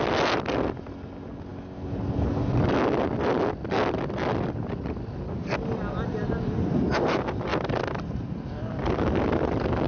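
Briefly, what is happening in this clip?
Heavy wind buffeting on the microphone of a vehicle moving along a road, rising and falling in irregular gusts, with a vehicle's running noise underneath.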